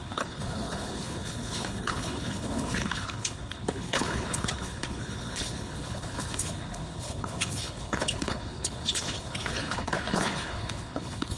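Tennis ball being struck by racquets and bouncing on a hard court, with players' footsteps: sharp single pops spaced a second or more apart, the loudest about four seconds in.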